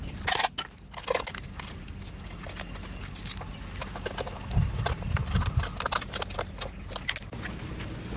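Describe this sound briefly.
Hand tools clinking against Lambretta engine parts.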